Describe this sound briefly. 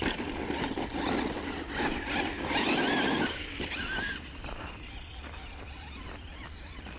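Brushed 14-turn electric motor of a 2WD Traxxas Stampede RC truck on a 3S battery, whining up and down in pitch as the truck speeds up and slows across grass and gravel.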